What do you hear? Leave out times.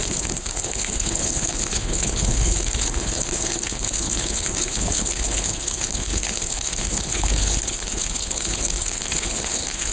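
Heavy monsoon rain falling steadily: an even, unbroken hiss of rain on the ground, roofs and pool water.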